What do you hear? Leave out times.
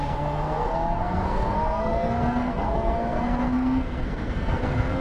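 Kawasaki Ninja ZX-10R's inline-four engine running under way, its pitch climbing and dropping again and again with throttle and gear changes, over a steady rush of wind noise.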